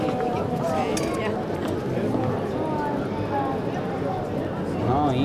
Frigiliana, Málaga, Spanien, Iglesia San Antonio - Easter procession in Andalucia near church
TASCAM DR-100mkII with integrated Mics
Frigiliana, Málaga, Spain